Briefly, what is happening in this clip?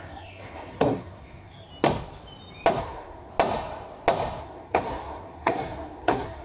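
Hammer blows on a log timber frame.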